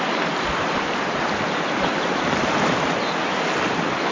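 Rushing water of a river rapid: a steady, even rush of whitewater with no distinct splashes standing out.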